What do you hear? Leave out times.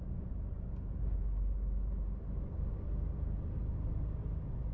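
DAF truck's diesel engine and road noise heard inside the cab while driving: a steady low rumble whose strength shifts up and down several times as the load changes.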